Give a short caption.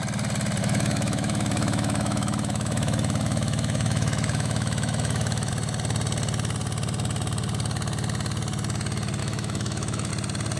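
The Kingston single-cylinder diesel engine of a hand tractor runs steadily under load as the tractor harrows a flooded rice paddy.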